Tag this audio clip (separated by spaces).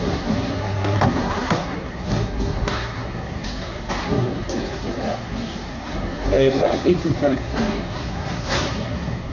voice speech